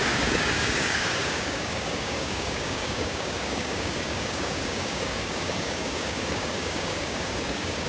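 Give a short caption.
Steady rushing of a mountain waterfall.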